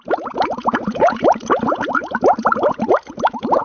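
Underwater bubbling: a quick, uneven stream of bubbles, each a short rising blip, several a second.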